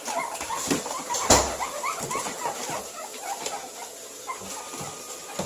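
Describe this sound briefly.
Pug puppies whining and yipping in a few short calls, with newspaper rustling and crinkling under their paws as they scramble about.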